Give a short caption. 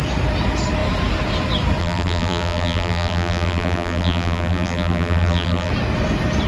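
Small birds chirping over a steady low rumble of street traffic.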